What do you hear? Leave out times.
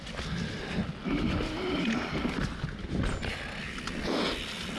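Mountain bike rolling down a dirt singletrack: tyre noise on the trail and wind on the microphone.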